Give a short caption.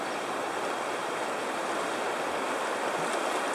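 Whitewater of a small river rapid rushing close around a kayak's bow as it runs through, with scattered splashes against the hull.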